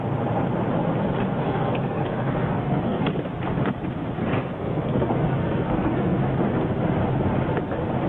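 Car wash equipment running: a steady rushing noise with a few faint clicks.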